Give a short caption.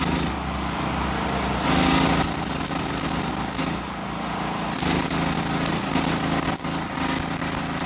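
A 清水牌 SHW228 gasoline welder-generator's engine running under load while a 6.4 mm stick-welding electrode burns in a crackling arc.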